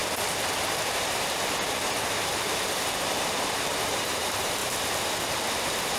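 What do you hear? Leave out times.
Steady heavy rain falling, an even hiss and wash of water.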